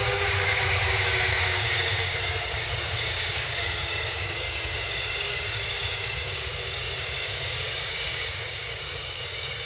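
Container freight train rolling past on the tracks: a steady rushing hiss of wheels on rail with a faint ringing hum, slowly growing fainter toward the end.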